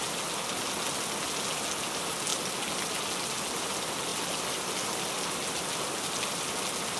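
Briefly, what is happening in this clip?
Heavy rain falling steadily: an even hiss of countless drops with a few sharper ticks of single drops.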